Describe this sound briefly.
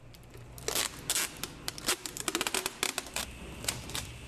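Quick runs of sharp clicks and clatters as a textured-covered sword grip is handled and worked onto the blade's tang by hand.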